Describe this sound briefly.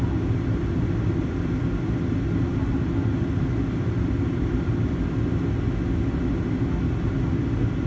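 Steady cabin noise inside a Boeing 737-800 in flight: the CFM56-7B engines and the airflow make an even, low rumble with faint steady tones above it.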